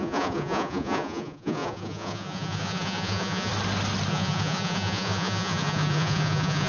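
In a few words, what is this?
grain mill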